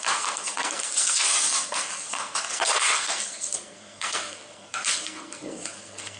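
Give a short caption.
Hands handling small hardware parts and opening an SSD's cardboard and plastic packaging on a tabletop: irregular clicks, taps and rustles.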